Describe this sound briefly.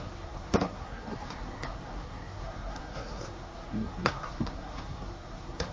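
Eating sounds at the table: scattered, irregular clicks and light clinks.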